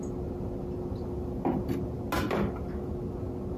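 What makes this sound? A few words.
glassware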